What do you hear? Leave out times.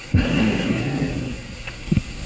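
Scuba diver's regulator heard underwater.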